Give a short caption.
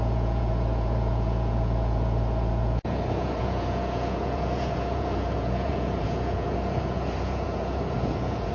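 Motorboat engine running steadily under way, a loud drone with a deep hum and a steady mid-pitched whine, over water and wind noise.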